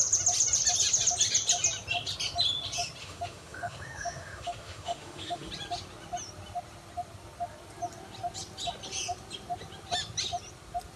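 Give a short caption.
Forest ambience: wild birds giving short scattered chirps.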